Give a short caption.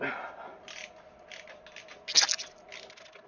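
Ratchet wrench clicking in short irregular runs, with a few sharp metal clinks, as it undoes a turbocharger fixing nut.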